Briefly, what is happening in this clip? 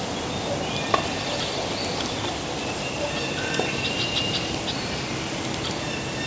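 Birds singing short, repeated whistled notes over a steady low hum, with a few sharp pops from the burning wood of a campfire.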